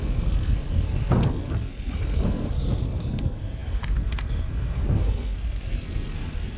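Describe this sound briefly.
Wind rumbling on the microphone of a moving bicycle, with the tyres rolling over the wet wooden planks of a bridge deck and scattered sharp clicks and knocks.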